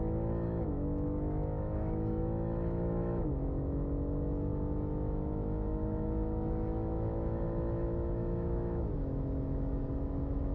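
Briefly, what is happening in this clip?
BMW M3 engine at full throttle, accelerating hard through the gears.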